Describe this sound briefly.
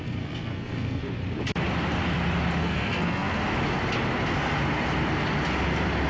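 A steady engine noise with a constant hiss over it and a few faint clicks, not changing much throughout.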